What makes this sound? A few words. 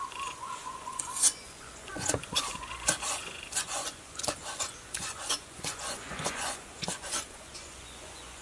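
food preparation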